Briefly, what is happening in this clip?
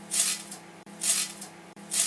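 Microwave oven running with a steady electrical hum.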